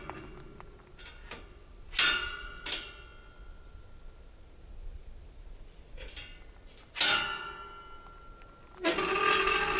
Gatter, GR 221
Gatter, Öffnen, Schließen, Wandern
17 July 2011